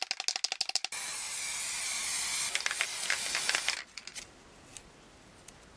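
Aerosol spray-paint can shaken, its mixing ball rattling rapidly for about a second and a half, then sprayed in a steady hiss for about three seconds that cuts off suddenly. Afterwards come faint crinkles as the paper stencil is peeled off.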